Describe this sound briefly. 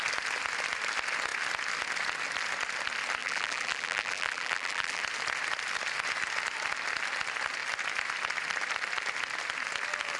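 Audience applauding steadily, a dense even clapping.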